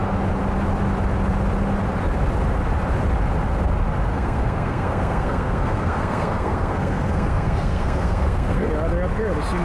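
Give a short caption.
Road noise inside a moving car: steady tyre and engine noise.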